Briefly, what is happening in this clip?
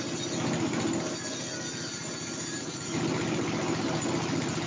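Electric arc welding: a steady crackling sizzle that drops away briefly a few times between runs, over a low steady hum.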